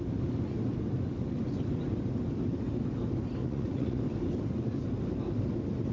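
Steady low cabin drone of a Boeing 737-800 in the climb, heard from a rear window seat: the CFM56-7B engines at climb power and the rush of air along the fuselage.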